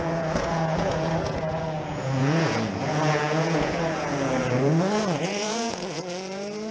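Rally car engine being driven hard on a circuit stage. Its pitch climbs and drops several times in quick succession as it brakes, changes gear and accelerates away.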